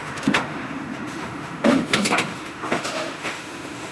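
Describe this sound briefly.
Cordless drill backing out screws in short runs, with sharp knocks and clanks from a sheet-aluminium window awning being worked loose.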